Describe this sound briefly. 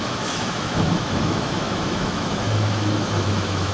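A tram running on its rails, heard from inside: a steady rumble of wheels and track noise.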